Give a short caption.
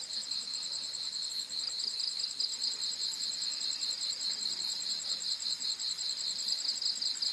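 Insects trilling in a steady, fast-pulsing chorus.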